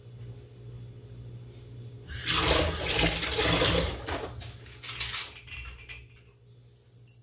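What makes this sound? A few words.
water tap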